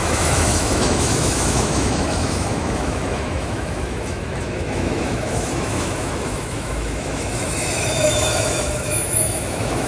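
CSX auto rack freight train passing close by: a loud, steady rumble of wheels rolling on the rails, with a faint high squeal from the wheels about eight seconds in.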